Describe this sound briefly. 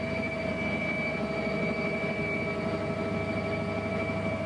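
Steady aircraft engine drone: a constant high whine over a low rumble.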